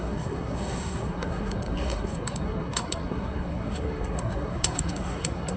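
Scattered small clicks and taps of fingers working at a roof bar's plastic foot clamp to free a Torx bit jammed inside, the loudest near the end. A steady low hum runs underneath.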